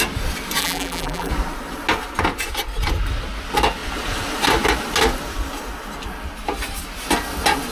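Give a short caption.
A series of irregular sharp knocks and clatters, about fifteen, unevenly spaced.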